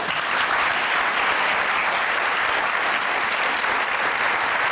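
Studio audience applauding: steady, dense clapping from many hands.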